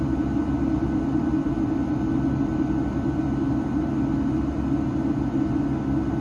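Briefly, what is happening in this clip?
Steady jet engine and airflow noise inside the cabin of a Boeing 757-300 climbing out after takeoff, heard from a window seat beside the wing engine: a loud, even drone with a strong low hum.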